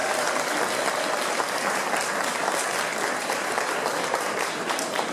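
Audience applauding steadily at the end of a Tsugaru shamisen piece.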